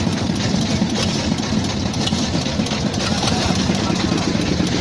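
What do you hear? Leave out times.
Motorboat engine running steadily under way.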